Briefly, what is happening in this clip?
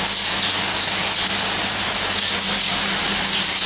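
Water spraying from a garden hose nozzle onto a tiled floor.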